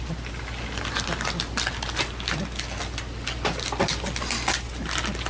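Scissors cutting tape and a plastic bag crinkling as a taped, plastic-wrapped bundle on a cardboard backing is opened: a string of small snips, clicks and rustles.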